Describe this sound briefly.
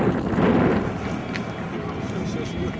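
Wind buffeting the camera microphone.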